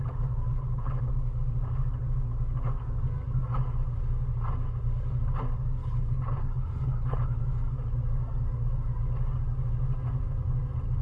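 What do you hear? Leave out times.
20 hp Mariner outboard motor running steadily at cruising speed, heard from aboard the small cruiser it drives: a constant low drone with faint light ticks coming through it.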